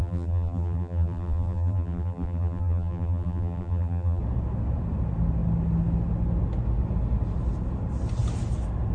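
Steady low rumble of a car heard from inside the cabin, with a short hiss about eight and a half seconds in.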